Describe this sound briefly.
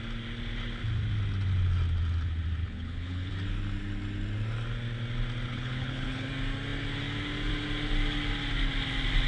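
Snowmobile engine running under way on a trail, its pitch rising and falling with the throttle and dipping a few times.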